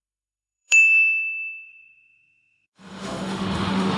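A single bright bell-like ding about half a second in, ringing and fading away over about two seconds. From about two and a half seconds in, a steady whooshing sound with a low hum begins.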